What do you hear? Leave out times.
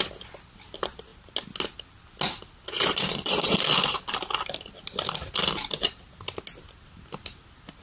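A Lego Technic differential's plastic bevel gears and parts clicking and rattling as the model is handled and turned by hand, in irregular bursts of small clicks.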